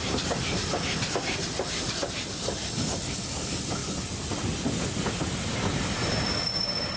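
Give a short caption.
A GWR 4200 class 2-8-0 tank locomotive and its coaches run past close by, getting louder as they near.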